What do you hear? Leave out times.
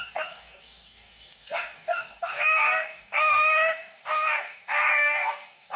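Pack of beagles baying.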